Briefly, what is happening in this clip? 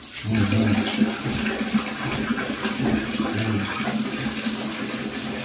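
Water pouring from a wall tap into a plastic basin of water, with splashing as a young monkey is bathed in it.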